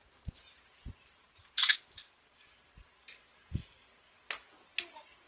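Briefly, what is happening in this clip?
Metal tools and parts clinking and tapping against an automatic transmission being assembled by hand, in irregular single strikes with several dull low thumps between them.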